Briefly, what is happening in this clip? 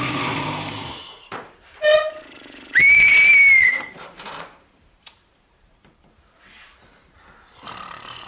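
A man snoring loudly.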